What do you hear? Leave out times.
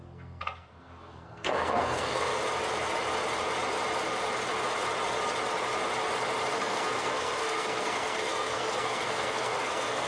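A 16-inch vertical bandsaw: a faint hum and a few clicks.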